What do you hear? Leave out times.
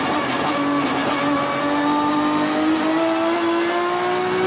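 Race car engine heard onboard, accelerating hard in a single gear, its note rising steadily throughout.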